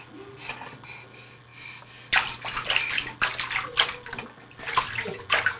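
Bathroom sink faucet water running into the basin, starting abruptly about two seconds in, with uneven splashing as a baby's hand slaps in the stream; it tails off near the end.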